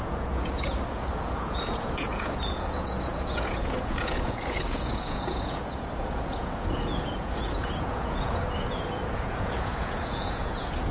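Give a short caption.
Small garden songbirds calling: several short bursts of rapid, high-pitched trilling chatter and scattered single chips.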